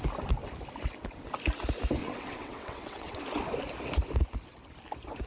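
Water splashing and dripping around a kayak: drops falling from the paddle blade and small irregular splashes at the hull. A few low thumps come a little before four and a half seconds in.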